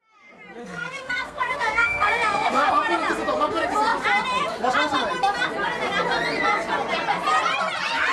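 A crowd of people talking over one another, many voices chattering at once. It fades in from silence over the first second.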